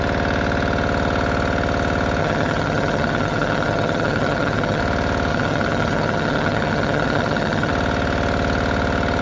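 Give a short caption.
Kerrick pressure washer's single-cylinder diesel engine running steadily at an even speed, no longer stalling now that it has been repaired.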